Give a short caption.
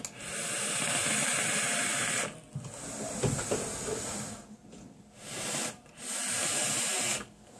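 Vaping through a rebuildable atomizer with fused Clapton coils on a box mod.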